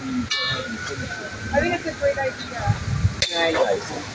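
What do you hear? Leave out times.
A few sharp metallic clinks and knocks as a metal cross-brace pipe and its fittings are handled and fitted into place, the last ones ringing briefly, under low talking.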